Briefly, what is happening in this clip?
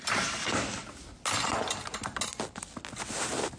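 Phone handling noise.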